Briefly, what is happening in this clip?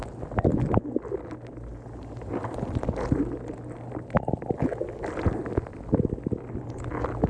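Dishwasher running, heard from inside the tub: water spraying and splashing in irregular bursts over a steady low hum.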